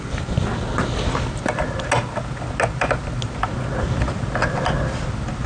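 Scattered light clicks and taps of a laptop processor being handled and tried in its CPU socket, the sharpest about two seconds in, with a few more near three and five seconds.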